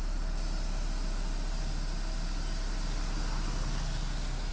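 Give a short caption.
Diesel engine of a Hamm 3410 single-drum roller running steadily, a deep even rumble as the roller works loose soil.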